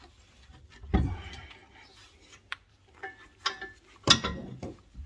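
Mercedes GLC rear brake caliper being worked loose and lifted off its pads and carrier by hand: metal scraping and clinking, with a louder clunk about four seconds in.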